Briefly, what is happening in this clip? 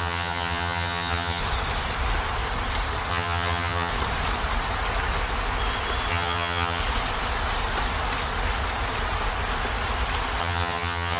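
Steady heavy rain falling on a campervan's roof and windows.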